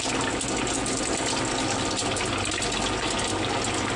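Eggs frying in hot oil in a nonstick pan: steady sizzling with frequent sharp spits and pops.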